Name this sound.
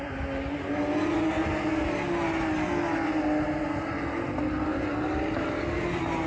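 race car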